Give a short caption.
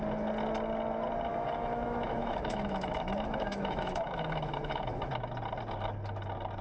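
Peugeot 106 S16 rally car's 1.6-litre 16-valve four-cylinder engine heard from inside the cabin, driven hard, its pitch climbing again and again and dropping back as it is worked through the gears.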